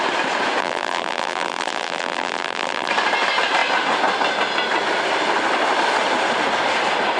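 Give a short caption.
Covered hopper wagons of a freight train rolling past, with steady wheel and rail noise.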